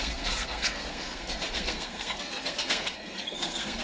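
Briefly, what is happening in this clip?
Gubara fancy pigeons cooing softly.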